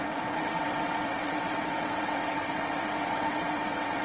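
Steady whooshing hiss with faint, even hum tones, like a small fan or blower running, with no distinct knocks or clicks.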